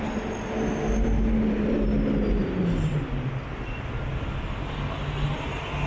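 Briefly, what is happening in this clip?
City street traffic.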